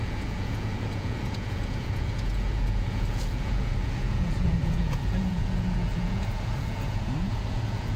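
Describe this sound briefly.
Honda Civic driving, heard from inside the cabin: a steady low engine and road rumble.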